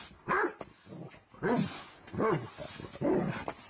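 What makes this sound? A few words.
dog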